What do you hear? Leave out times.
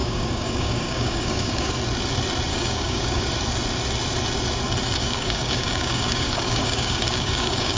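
Bernzomatic hand torch burning with a steady hiss, heating a copper pipe cap for sweat-soldering.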